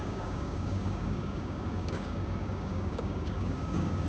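A steady low hum with a faint, steady high-pitched tone over it, and two faint clicks in the second half.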